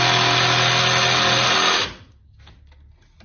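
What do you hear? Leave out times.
Jigsaw cutting a wooden board in five runs.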